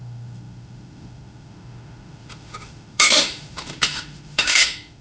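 Thin pressed aluminium sheets clinking and clattering as they are handled and laid down on a perforated steel fixture table: a few light clicks, then two louder clatters, one a little past halfway and one near the end, over a faint steady hum.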